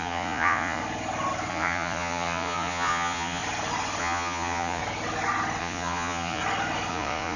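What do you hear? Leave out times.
Diesel engine of a Mitsubishi Canter truck loaded with logs, running steadily at low revs as the truck creeps forward.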